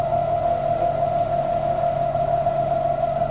Geležinkelio g., Vilnius, Lithuania - LED information board hum
Resonant hum of an LED board in a subterranean passage underneath Vilnius train station. Recorded from a point-blank distance with ZOOM H5.
Vilniaus apskritis, Lietuva, 30 January